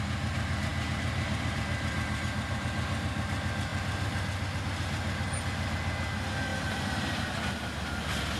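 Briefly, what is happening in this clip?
Diesel freight locomotive engine running steadily with a deep rumble.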